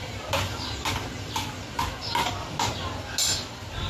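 A spoon tapping and scraping sururu (small mussels) out of a plastic bowl into a metal pot: a string of short, irregular clicks and knocks, the sharpest near the end.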